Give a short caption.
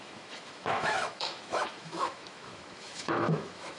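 Embroidery needle and satin ribbon pushed and pulled through taut fabric stretched in a frame.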